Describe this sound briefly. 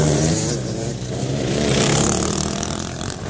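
Dirt bike engines revving and shifting as bikes race through a dirt corner one after another, the pitch rising and falling with each pass.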